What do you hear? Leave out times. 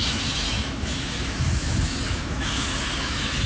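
Steam locomotive Robert Dollar #3 pulling away with steam blowing from its open cylinder cocks.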